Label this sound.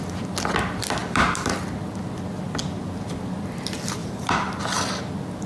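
slime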